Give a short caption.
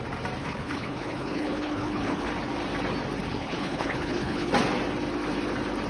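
Scrap-processing line running: a vibratory feeder and conveyor carrying broken engine pieces, with a steady mechanical hum under scattered clinks and knocks of metal fragments shaking and tumbling.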